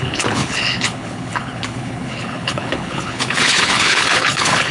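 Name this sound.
food packaging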